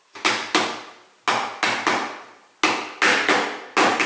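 Mallet striking a dovetailed walnut frame corner to seat the joint: about eight sharp knocks in uneven groups of two or three.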